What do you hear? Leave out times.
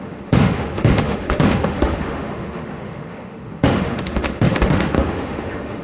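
Aerial fireworks display.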